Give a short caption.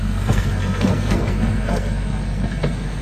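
Doosan DX55W wheeled excavator's diesel engine running steadily while it works, with scattered clanks and knocks from the bucket and stones.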